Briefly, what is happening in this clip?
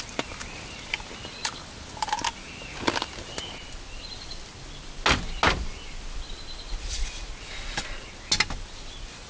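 Soft clicks and small mouth and hand noises of someone eating by hand over a quiet outdoor background.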